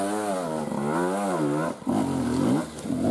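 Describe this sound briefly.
Off-road enduro motorcycle engines revving hard under load on steep mud and dirt climbs, with rapid throttle blips making the pitch rise and fall quickly.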